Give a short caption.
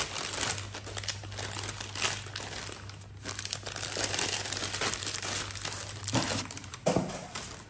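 Disposable plastic piping bag crinkling and rustling as it is handled and fitted with a metal piping tip.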